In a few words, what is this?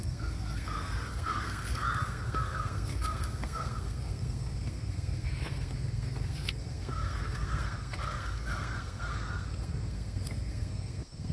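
animal calls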